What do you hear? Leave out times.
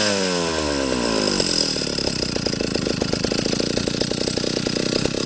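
Stihl 075AV large two-stroke chainsaw running on the table with no bar or chain fitted. It holds a steady idle and is blipped up to speed several times, each rev climbing sharply and falling back to idle. The running shows the saw starts and idles well.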